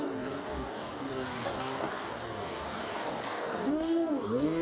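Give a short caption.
Ice rink sound played back in slow motion: voices from the rink and stands are dragged into slow, deep, gliding pitches over a steady wash of noise.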